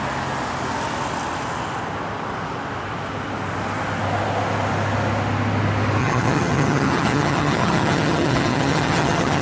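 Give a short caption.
Motor vehicle engines passing by.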